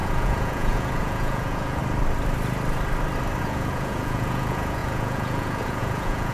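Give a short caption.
Road-works machinery engine running steadily with a low hum and several steady tones.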